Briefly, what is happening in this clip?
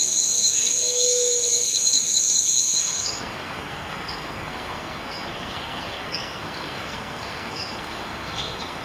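Tropical forest ambience.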